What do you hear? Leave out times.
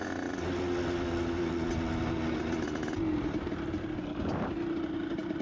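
Derbi Senda 50 two-stroke moped with a Stage6 88cc big-bore kit and a Voca Cross exhaust, ridden at speed.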